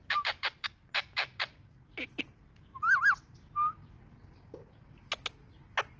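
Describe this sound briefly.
Rose-ringed parakeet calling.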